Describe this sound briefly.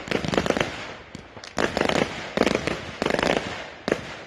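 Consumer fireworks firing in quick succession.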